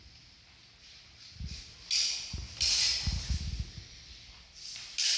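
Steel rapier blades clashing and scraping together three times, each strike ringing away briefly in the hall, with dull thuds of footwork on the floor between the first two.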